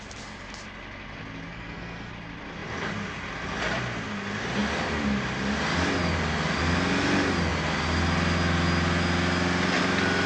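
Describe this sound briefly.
2016 Foton Tunland's 2.8-litre Cummins four-cylinder turbo-diesel being revved while stationary: repeated short throttle blips and two longer holds at raised revs.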